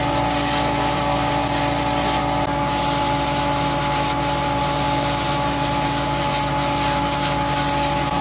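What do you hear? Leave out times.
Airbrush spraying paint with a steady hiss, over the constant hum of a spray booth's extractor fan.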